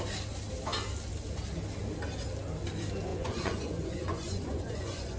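Metal spatula scraping and tapping on a stainless flat-top griddle, a stroke about once a second, over the sizzle of diced vegetables frying for an omelette.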